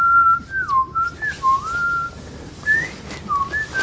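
A person whistling a short tune: one clear note that holds, dips and slides up and down in several short phrases.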